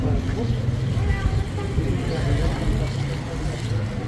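People talking nearby, no single voice clear, over a steady low rumble.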